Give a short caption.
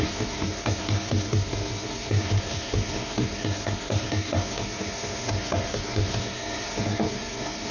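Wooden rolling pin tapping down on butter-layered puff pastry dough on a stone counter.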